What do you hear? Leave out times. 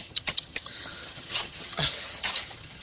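Hands handling a small plastic bottle of grain.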